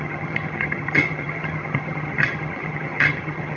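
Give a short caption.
Clear plastic parts of a Tamashii Stage Act Humanoid display stand clicking as the ball-jointed arm pieces are snapped together and pushed into the base. A few sharp clicks.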